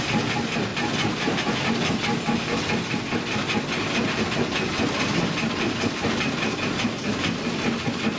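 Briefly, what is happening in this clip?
GWR Hall-class 4-6-0 steam locomotive heard from its cab while working.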